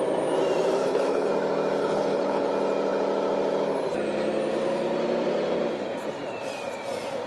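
Radio-controlled model trucks running under load: the drive motors and gearboxes of the stuck Mercedes SK tipper and the wheel loader pushing it hum steadily. A faint high whine falls in pitch twice, and the hum changes about halfway through.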